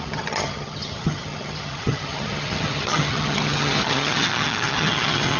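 A few light clicks and knocks from handling an analog multimeter on the bench. In the second half a steady low machine hum with a hiss swells up, loudest near the end.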